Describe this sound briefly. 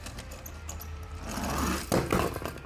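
Toy packaging being handled and opened.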